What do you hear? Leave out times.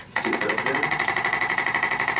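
Handheld electric percussive chiropractic adjusting instrument running against the neck and shoulder, a rapid, steady stream of taps.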